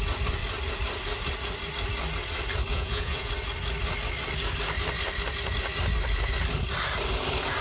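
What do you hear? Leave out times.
The hydraulic pump of a radio-controlled dump truck runs steadily as the tipper bed slowly lifts on its hydraulic ram.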